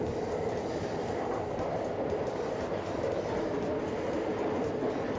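Chuo Line electric commuter train running along the track, heard from inside the front car: a steady rumble of wheels on rail.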